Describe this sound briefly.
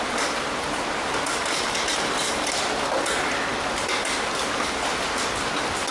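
Rain falling on a hard wet surface.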